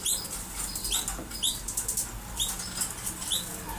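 A small bird chirping faintly: about six short, high chirps spaced irregularly.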